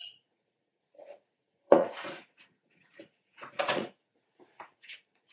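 A glass tealight holder set down on a wooden shelf with a sharp knock about one and a half seconds in, followed by another clatter about two seconds later and small clinks as more items are handled and placed on the shelf.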